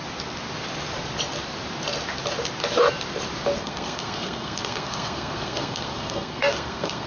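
Whole spices dry-roasting in an iron kadai over a wood fire, crackling and rustling as a metal spatula stirs them. The spatula strikes the pan with a sharp ringing clink twice, about three seconds in and again near the end.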